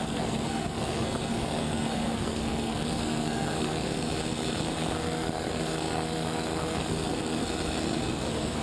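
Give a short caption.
3W 275cc gasoline engine and propeller of a giant-scale RC Piper Cub running steadily at cruise throttle in flight, heard from a camera on the airframe with wind rushing past.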